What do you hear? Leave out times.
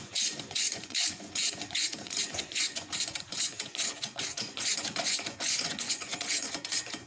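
Hand ratchet clicking rapidly as it is swung back and forth, tightening the bolt that holds a drive shaft adapter to the flywheel of a Briggs & Stratton Vanguard engine.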